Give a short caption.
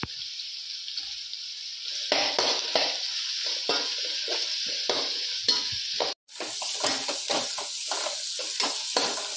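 Sliced red onions sizzling in hot oil in a steel wok, with a steel ladle scraping and clinking against the pan as they are stirred.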